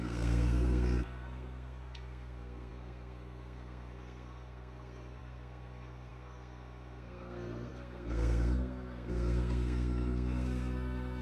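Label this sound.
diesel engine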